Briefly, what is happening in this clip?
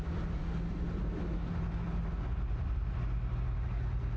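Car cabin noise at steady highway speed: a constant engine drone over tyre and wind rumble.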